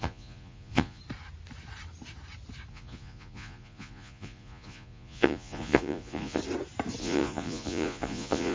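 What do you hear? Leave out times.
Long thin wooden rolling pin (oklava) rolling out bread dough on a floured round wooden board: a fast rhythm of rubbing knocks as the pin runs back and forth.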